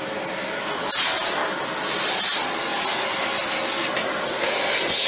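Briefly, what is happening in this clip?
Vacuum cleaner running steadily while its hose and wand suck up dead German cockroaches and roach droppings, with a sharper hiss surging up several times as the nozzle draws in debris and air.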